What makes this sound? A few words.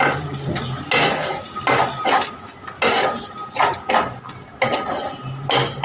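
spatula stirring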